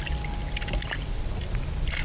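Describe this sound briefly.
Small waves lapping and splashing against a small floating craft, with a few hollow knocks against its hull at uneven intervals.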